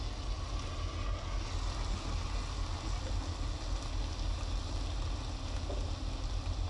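Steady low rumble with an even hiss over it inside a truck cab, as a pot of chicken and vegetables steams and sizzles, just uncovered, on a small stove.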